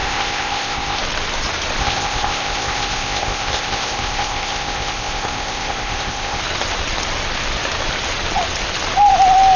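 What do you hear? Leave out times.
Steady rain falling, a constant even hiss.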